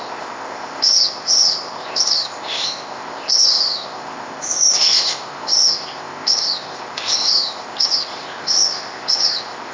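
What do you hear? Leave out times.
A bird chirping over and over.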